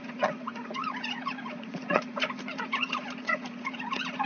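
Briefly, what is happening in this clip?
Pen scratching and tapping on paper, small squeaky strokes and clicks over a steady low hum.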